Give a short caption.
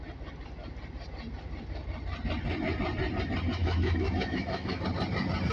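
WDM3A diesel locomotive's ALCO 16-cylinder engine working as it pulls a departing train toward and past, with a fast, even throb that grows steadily louder as the locomotive comes alongside.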